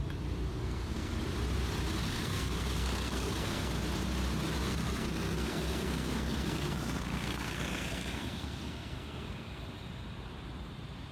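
Go-kart engines on a track, a rushing, rumbling vehicle noise that swells to a peak in the middle and then fades away with a falling pitch, as karts pass by.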